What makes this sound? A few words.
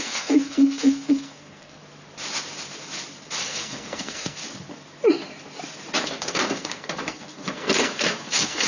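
plastic bag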